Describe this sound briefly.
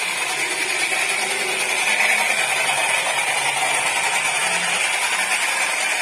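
Battery-powered tin toy TV truck's small electric motor and gears whirring steadily as it drives along.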